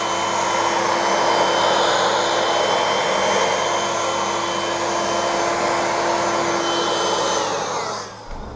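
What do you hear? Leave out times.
Handheld corded fan-motor appliance running steadily, a rushing of air with a high motor whine.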